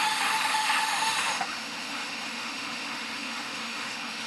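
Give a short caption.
Electric Lyman case prep center running steadily while a brass case is pressed by hand onto its spinning primer pocket cutter, scraping away the primer crimp with a ringing grind.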